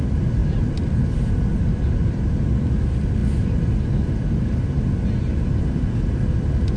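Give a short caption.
Jet airliner cabin noise heard from a window seat over the wing: a steady, deep rush of the engines and airflow during the low final approach to landing, with a faint steady hum above it.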